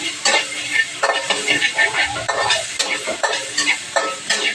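Garlic, onion and tomato sautéing in oil in a wok over a gas burner: an irregular sizzle with crackles and pops several times a second.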